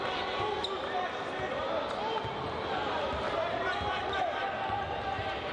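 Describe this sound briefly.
A basketball dribbled on a hardwood gym floor during live play, against a steady din of crowd chatter and shouts ringing through the gym.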